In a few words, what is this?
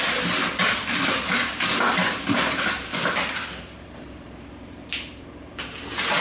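scrubbing brush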